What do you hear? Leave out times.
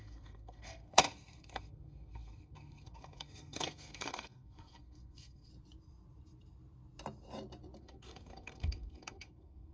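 Hard plastic Mr. Potato Head toy parts being handled: scattered clicks and taps of plastic on plastic.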